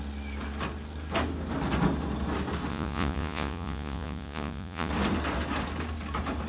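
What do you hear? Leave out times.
Samsung SE350LC-2 excavator's diesel engine, a larger replacement engine run without its engine cover, working under load and surging as the machine digs and swings. Rock and soil clatter and knock into the dump truck's bed now and then.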